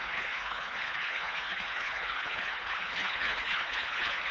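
A large audience in a hall applauding steadily, heard through an old film soundtrack that cuts off the highs.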